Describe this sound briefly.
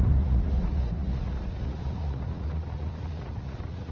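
Steady rush of airflow and jet engine noise inside the cockpit of a Northrop F-5 fighter jet in formation flight, with wind buffeting the microphone.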